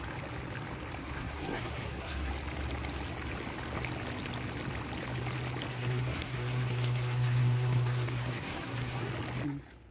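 Sandy backwash water from a pool's sand filter gushing out of the end of a PVC discharge pipe onto grass, with a steady low hum underneath. It cuts off suddenly about nine and a half seconds in.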